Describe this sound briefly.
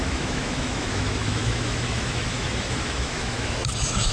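Steady rush of flowing river water, with wind rumbling on the microphone.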